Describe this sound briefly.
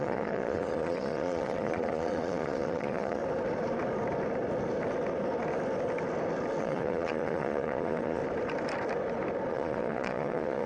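Steady rush of wind over the microphone and tyres rolling on pavement while moving along a road shoulder.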